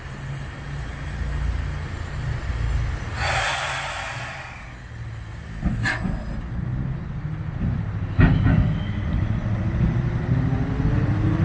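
Steam rack locomotive and train running, with a steady low rumble. A short loud hiss comes about three and a half seconds in, two sharp knocks follow, and a rising tone sounds over the last few seconds.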